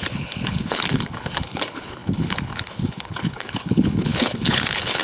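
Clear plastic bags of toy building-brick pieces being handled, crinkling and rustling, with irregular clicks and dull bumps.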